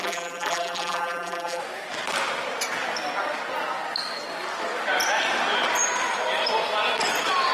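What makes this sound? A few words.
basketball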